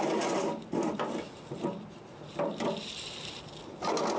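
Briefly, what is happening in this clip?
Scraping and clattering of hands working at the sheet-metal base of a horizontal cutoff saw, in five or so short bursts.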